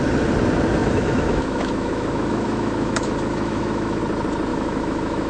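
Motorhome engine running steadily, heard from inside the cab as it is driven slowly. The low rumble drops off about one and a half seconds in while the engine's drone carries on.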